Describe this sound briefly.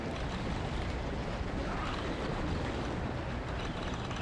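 Wind rumbling on the microphone over the steady wash of small waves against the rocks of a jetty.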